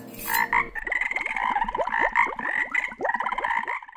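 Frogs croaking in a chorus: a fast pulsing call with many quick falling chirps under it, starting about half a second in.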